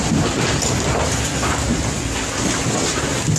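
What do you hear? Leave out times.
A congregation getting to its feet.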